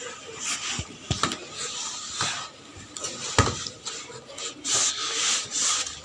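Soft rustling and a few light knocks of people shifting on foam floor mats, the clearest knock about three and a half seconds in.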